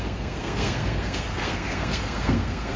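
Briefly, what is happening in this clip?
Hino cargo truck driving up a ferry's steel loading ramp: a low diesel engine rumble with repeated clanks and rattles as the wheels roll over the ramp plates.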